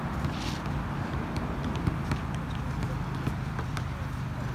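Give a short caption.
Outdoor basketball court ambience: a steady background hiss with a few faint, scattered knocks of a basketball bouncing and sneakers stepping on the asphalt court.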